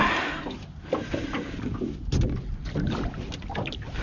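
Water splashing and sloshing at a boat's side as a catfish is held by the lip in the water, with a few knocks on the hull.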